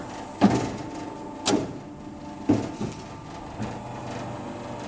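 Electric guillotine paper cutter running its cutting cycle: a steady motor hum with a fixed tone, broken by about five sharp clunks roughly a second apart from the clamp and blade mechanism working through a stack of paper.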